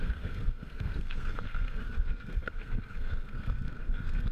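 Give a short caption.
Trek mountain bike ridden on a dirt trail, heard from a chest-mounted camera: steady, loud wind buffeting on the microphone over the rumble of the tyres, with a constant high-pitched hum.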